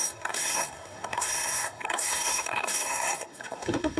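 Small electric screwdriver running in about five short whining bursts, each spinning up briefly as it backs out the screws holding the body shell on. A short rattle of handling noise follows near the end.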